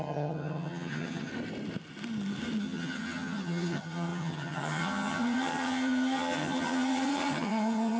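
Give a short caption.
Rally car engines revving hard at speed, the pitch climbing and dropping repeatedly through gear changes and throttle lifts as cars pass one after another.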